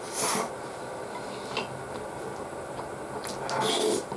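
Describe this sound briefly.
A person eating beef stew and bread with a spoon: a few short breathy mouth noises.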